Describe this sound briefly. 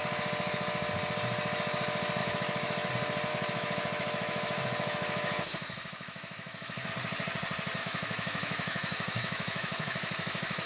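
A motor-driven machine running steadily and loudly, with a rapid even pulse and a steady hum.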